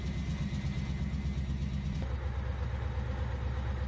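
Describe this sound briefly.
PzH 2000 self-propelled howitzer's diesel engine idling steadily.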